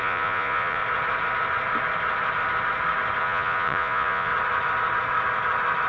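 Diesel engine sound from a model Conrail locomotive's onboard sound system, running steadily as the locomotive shoves a covered hopper slowly along the track.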